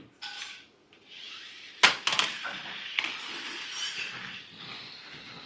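Small plastic gesture-controlled toy car with its electric motors whirring steadily, landing with a sharp clatter about one and a half seconds in as it is dropped to the floor, then a few lighter knocks as it settles.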